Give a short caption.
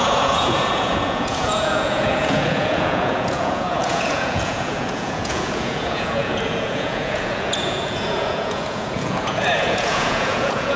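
Badminton play in a large, echoing hall: repeated sharp racket strikes on the shuttlecock and short high shoe squeaks on the court floor, over a steady murmur of voices.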